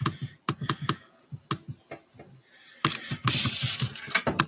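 Computer keyboard typing: irregular key clicks, several a second, with a denser flurry about three seconds in.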